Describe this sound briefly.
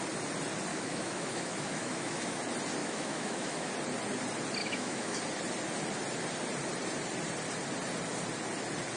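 Steady, even rush of water from heavy rain, with rainwater coming into the building.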